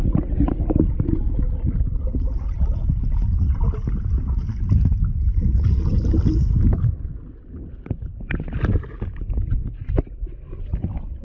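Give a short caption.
Muffled underwater sound of a golden retriever diving and pawing at a stony bottom.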